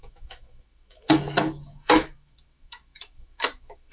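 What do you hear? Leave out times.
Hard plastic clicks and knocks from an action figure and its display base being handled and set down on a wooden board.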